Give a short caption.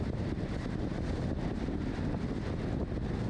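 Steady, deep rushing road and wind noise of a car driving, with wind on the microphone; it holds even throughout.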